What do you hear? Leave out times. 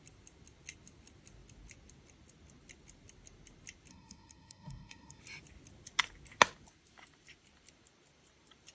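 A Henry Courvoisier detached-lever pocket watch ticking faintly, in rapid, even beats.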